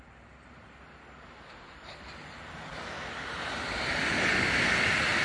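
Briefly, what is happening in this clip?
Regional train of red double-deck coaches and a red locomotive passing.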